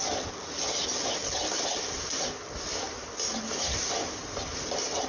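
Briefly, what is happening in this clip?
Metal slotted spatula scraping and stirring mashed-potato stuffing around a steel kadai in repeated irregular strokes, over a light sizzle of the mixture frying in oil.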